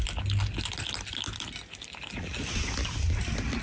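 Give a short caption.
Several Turkish Angora kittens crunching dry kibble.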